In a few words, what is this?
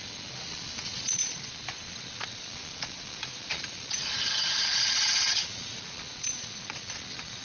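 torque wrench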